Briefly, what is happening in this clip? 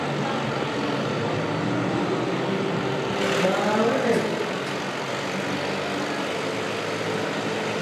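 Antique tractor engines idling steadily at the hitch of a pulling sled.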